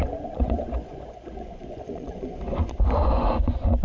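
Muffled underwater sound heard through a camera housing: a low rumble of moving water, with a louder rushing, gurgling stretch about three seconds in.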